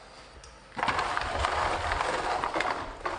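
Loud rough rubbing and rustling noise with deep bumps, starting suddenly about half a second in: handling noise from the camera being picked up and moved by hand.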